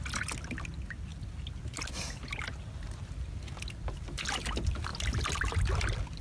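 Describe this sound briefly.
Water trickling and dripping off a monofilament gill net as it is hauled into a plastic boat, with scattered short rustles and clicks from the net being handled. A low steady rumble runs underneath.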